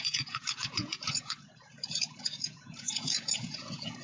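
Hard-boiled eggs tapped and cracked against steel plates: a quick run of sharp clicking taps for about the first second and a half, then scattered taps and the faint crackle of shell being peeled off.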